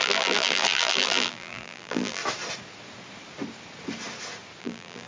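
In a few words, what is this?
paint brush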